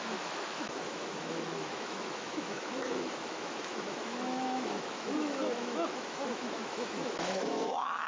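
Rocky rainforest stream rushing steadily over stones, with men's voices talking and calling over the water.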